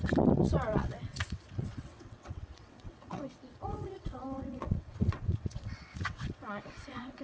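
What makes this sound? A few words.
toilet flush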